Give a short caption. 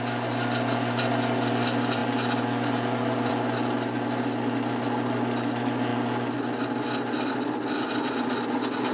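Drill press switching on and running with a steady motor hum while its bit bores a hole through a quarter-inch oak wheel, the cutting heard as a rough, rasping scrape that comes and goes.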